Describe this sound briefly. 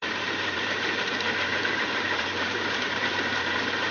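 Kubota crawler rice combine harvester running steadily, its diesel engine throbbing under the clatter of the machinery.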